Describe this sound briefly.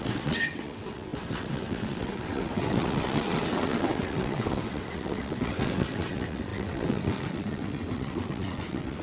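Freight tank cars rolling past on the rails.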